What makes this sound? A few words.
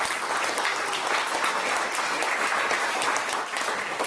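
applause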